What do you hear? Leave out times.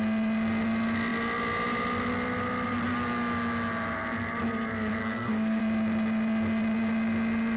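Suzuki Hayabusa 1300 inline-four motorcycle engine in a race car, heard onboard, running hard at high revs.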